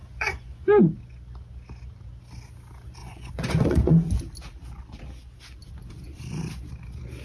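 Domestic cat gives one short meow that falls in pitch, about half a second in. Around three and a half seconds in comes a louder bump and rustle as the cat jumps up onto a towel-covered stand.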